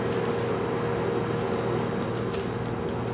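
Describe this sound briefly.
Guinea pig's claws clicking and pattering on a hard floor as it scurries, in quick irregular ticks, over a steady low hum.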